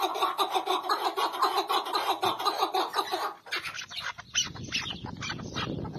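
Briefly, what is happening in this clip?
Chukar partridges calling in rapid, unbroken runs of clucking notes.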